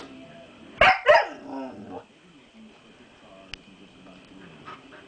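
Siberian Husky puppy giving two loud barks about a second in, trailing into a lower, wavering vocal sound for about a second. A quick run of sharp clicks comes before the barks, and a single click later on.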